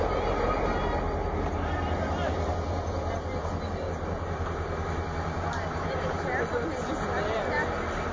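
Diesel locomotive engine running with a steady low drone as it passes close alongside, growing a little fainter as it draws away. Passengers talk over it.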